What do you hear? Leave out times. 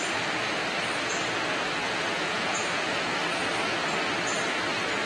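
Steady outdoor background noise, an even rush with no distinct events, and faint short high chirps scattered throughout.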